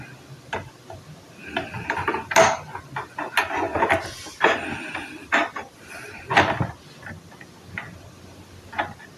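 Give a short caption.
Sticks of snapped-together plastic linking cubes being handled, slid and set down on a wooden table: scattered clicks, knocks and short rubbing scrapes.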